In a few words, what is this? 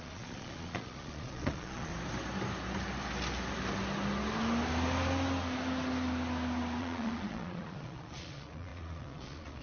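garbage truck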